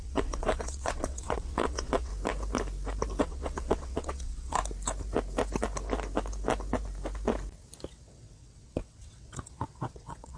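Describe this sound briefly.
Close-miked crunching and chewing of chalk pieces coated in clay paste: a dense run of sharp, crackling bites and crunches.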